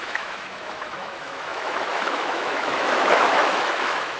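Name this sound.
wind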